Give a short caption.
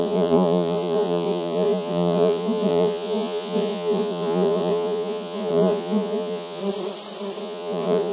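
Recording of a mass of honey bees buzzing.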